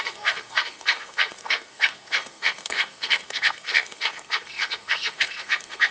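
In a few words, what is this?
chukar partridge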